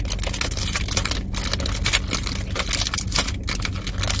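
Clear plastic wrapper crinkling as fingers pick at it and pull it open: an irregular run of small, quick crackles.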